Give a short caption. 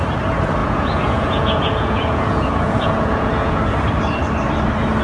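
Steady city background hum, mostly distant traffic, with birds chirping in short bursts throughout.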